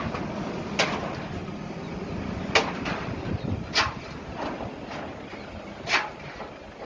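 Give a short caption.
A minivan driving slowly up the steel ramps of a car carrier trailer, its engine running under a series of irregular loud clanks and bangs as the tyres roll over the metal ramp plates and joints.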